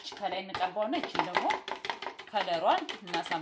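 A spoon stirring jam in a small glass bowl, clicking and scraping against the glass in quick, irregular taps.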